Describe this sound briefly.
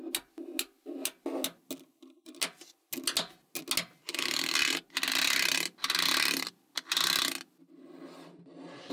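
Small magnetic balls clicking and snapping together as strips of them are laid onto a magnet-ball structure. Scattered sharp clicks come with a few longer rattling runs of balls rolling and rubbing over the build.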